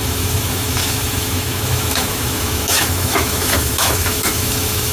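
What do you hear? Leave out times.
Egg and ground-onion masala sizzling in a steel kadai while a steel spoon stirs it, over a steady low hum.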